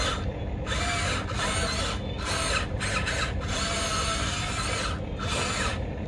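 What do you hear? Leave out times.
Huina 1594 RC excavator's electric motors and gears whirring in short start-stop bursts as the boom, arm and bucket are worked up and down, about a dozen times.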